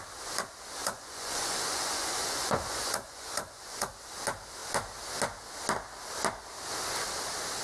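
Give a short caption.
Hammer driving nails into wooden battens on a board wall.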